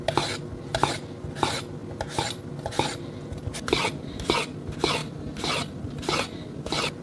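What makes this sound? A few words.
knife cutting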